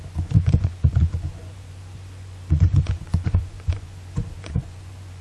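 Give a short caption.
Typing on a computer keyboard: keys clicking in several short bursts with pauses between, over a steady low hum.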